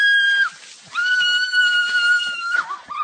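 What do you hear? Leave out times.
A girl screaming at the shock of ice water poured over her head. There are two long, high, steady shrieks.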